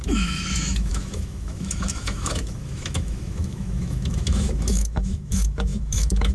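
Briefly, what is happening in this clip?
Irregular metallic clinks, rattles and knocks from hands and tools working in a bus's under-dash wiring, over a steady low rumble.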